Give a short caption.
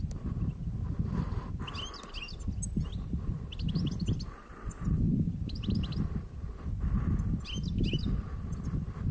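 European goldfinches twittering and calling, a run of short rapid trills repeated throughout.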